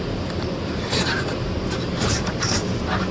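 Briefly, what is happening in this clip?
Game cards being handled and slid against the slotted cardboard screen of the Decrypto board game: light scraping with a few faint clicks.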